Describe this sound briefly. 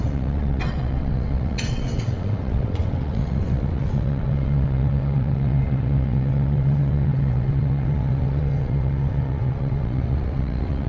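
Railway station ambience.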